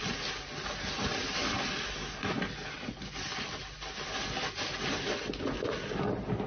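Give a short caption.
A soft grout sponge lathered with dish soap being squeezed and kneaded by hand in a basin of soapy water: wet squelching and sloshing with foam, coming in surges with a couple of brief lulls.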